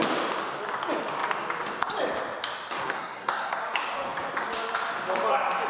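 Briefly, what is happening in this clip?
Table tennis balls clicking off bats and the tabletop in ongoing rallies at several tables, many quick clicks at uneven intervals, with voices chattering in the background.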